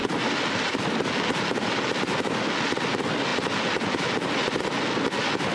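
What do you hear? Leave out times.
Fireworks display: a loud, dense, unbroken crackling and hiss from ground fountains and glittering shells, with no single big bang standing out.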